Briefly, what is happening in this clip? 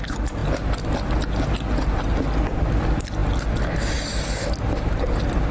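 Close-miked eating sounds: wet chewing and slurping of jjajangmyeon noodles.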